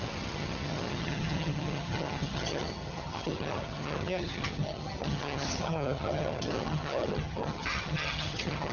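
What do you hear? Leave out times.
Scattered sharp cracks and knocks throughout.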